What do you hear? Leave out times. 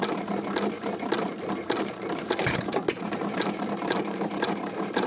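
A c. 1912 Domestic Type A 1½ hp sideshaft stationary engine running, its valve gear and sideshaft making a steady rapid clicking clatter.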